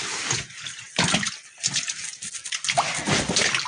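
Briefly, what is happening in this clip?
Footsteps splashing through shallow water, an irregular run of sloshing steps.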